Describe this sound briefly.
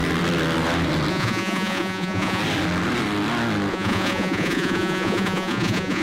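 Several motocross dirt bike engines racing together. They are loud, rising and falling in pitch as the riders blip the throttle through the turns.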